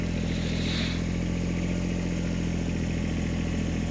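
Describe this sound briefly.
Kubota BX25 compact tractor's three-cylinder diesel engine running steadily at a constant speed while its front loader levels soil and gravel.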